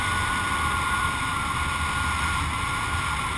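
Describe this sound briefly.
Steady rush of airflow over a hang glider-mounted camera's microphone in flight.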